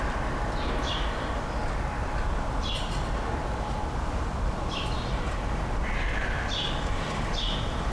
Berlin Bürknerstr., backyard window - dun crows
suddenly, a bunch of dun crows (corvus cornix) invaded my backyard
(Sony PCM D50 internal mics)